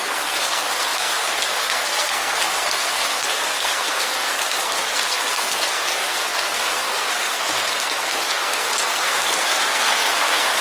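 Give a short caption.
Steady rain falling on wet ground and leaves, with the hits of single drops heard through the hiss.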